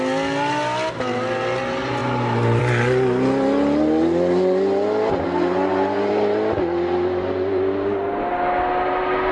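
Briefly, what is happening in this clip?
Race car engines revving hard through hairpin bends, one car after another. The pitch climbs through each gear and drops on lifts and downshifts, with some tyre squeal.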